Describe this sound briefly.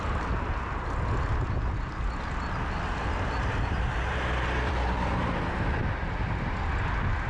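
Traffic on a main road passing close alongside.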